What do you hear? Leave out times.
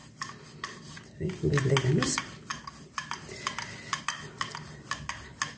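Rolling pin working a stuffed paratha dough on a wooden board.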